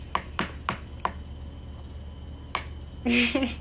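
A run of sharp clicks, four in quick succession in the first second and a bit, then one more about three seconds in, followed by a short bit of a woman's voice near the end.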